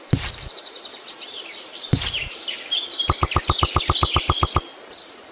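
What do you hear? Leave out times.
Small birds chirping.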